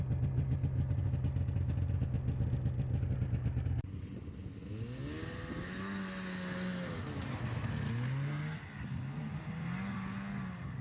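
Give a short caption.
Yamaha V Max 500 XT snowmobile's twin-cylinder two-stroke engine revving up and down in a few throttle blips.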